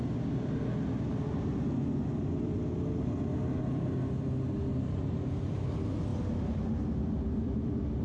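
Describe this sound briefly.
A pack of dwarf race cars running on a dirt oval, their motorcycle engines revving steadily, with pitches rising and falling as the cars work through the turn.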